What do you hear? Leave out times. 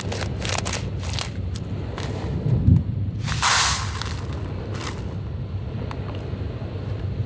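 Plastic packaging of a self-heating meal kit being handled.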